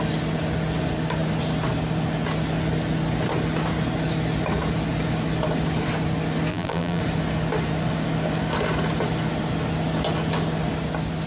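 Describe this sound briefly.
Chicken and onions sizzling gently in a stainless steel pot.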